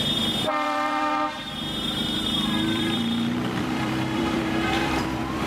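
Vehicle horns sounding in long, overlapping blasts over the low running of motorcycle engines, with a brighter, higher-pitched horn cutting in for under a second about a second in.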